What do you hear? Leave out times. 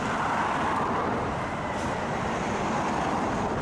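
Fire truck siren sounding through traffic noise, wailing faintly up and down.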